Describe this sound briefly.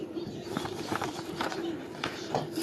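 Adhesive tape being peeled off a silver quarter: faint crackling of tape and paper with a few sharp clicks. A steady low hum runs underneath.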